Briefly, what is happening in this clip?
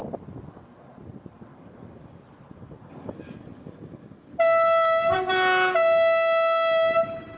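Orange TGV Sud-Est high-speed train rolling slowly over the tracks with a steady rumble.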